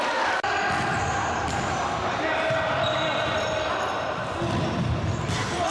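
Indoor futsal play in a sports hall: the ball is kicked and bounces on the wooden court, with echoing shouts from players and spectators. An abrupt cut about half a second in ends the crowd noise of a goal celebration.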